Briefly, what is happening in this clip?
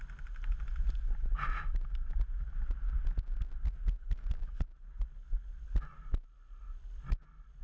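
Paintball gunfire.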